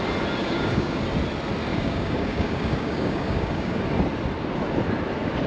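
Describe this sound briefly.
Steady outdoor street noise: a constant low rumble with hiss, without clear single events.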